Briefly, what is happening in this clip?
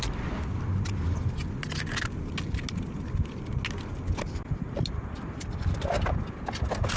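Hard plastic model-kit display-base parts being handled and fitted together: scattered clicks, taps and light rattles, over a low steady background rumble.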